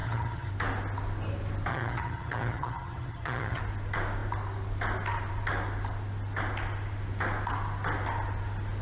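Table tennis rally: the plastic ball clicking sharply off the paddles and bouncing on the tabletop, about two clicks a second, each with a short ring. A steady low hum runs underneath.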